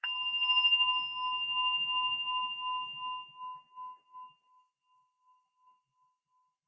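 A single strike of a meditation bell, a singing-bowl-type bell, ringing with a pulsing tone that fades away over about five seconds. It marks the end of the sitting meditation period.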